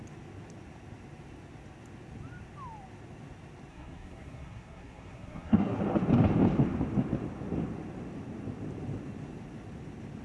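Thunderstorm at night: a steady low background rumble, then a sudden loud thunderclap about five and a half seconds in that rolls on for a couple of seconds and fades away.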